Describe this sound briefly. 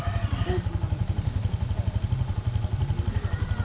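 Small motorcycle engine idling steadily, a fast even low putter that holds the same pitch and level throughout.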